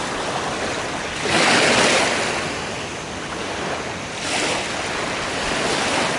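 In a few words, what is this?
waves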